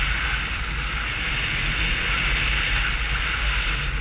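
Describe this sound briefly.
Wind buffeting a GoPro's microphone in paragliding flight: a steady low rumble with hiss, swelling and easing in strength.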